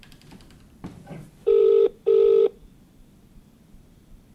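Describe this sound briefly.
UK-style ringback tone of an outgoing call heard through a smartphone's speakerphone.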